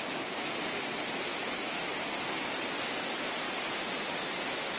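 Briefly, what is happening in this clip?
The Devil's Throat (Garganta del Diablo) at Iguazú Falls: a massive horseshoe waterfall pouring over its lip, heard as a loud, steady rushing that never lets up.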